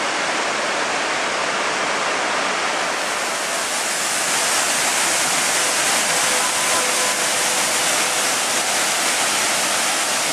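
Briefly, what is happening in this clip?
Waterfall on a mountain river.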